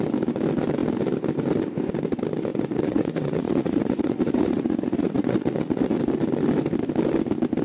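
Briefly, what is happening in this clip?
Volcán de voladores: a mass of ground-launched rockets firing together in a continuous dense rush of noise, crackling with many small pops and bangs.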